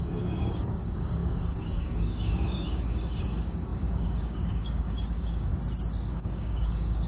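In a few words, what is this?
insect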